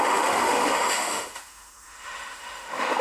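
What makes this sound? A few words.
water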